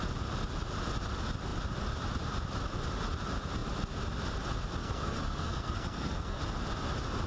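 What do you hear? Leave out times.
Steady rush of wind over the microphone mixed with tyre and road noise from a vehicle travelling at road speed.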